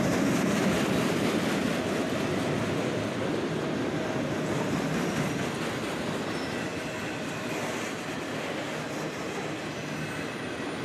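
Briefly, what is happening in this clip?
Freight train of multilevel autorack cars rolling past: steady rumble and clatter of steel wheels on rail, with faint thin wheel squeal.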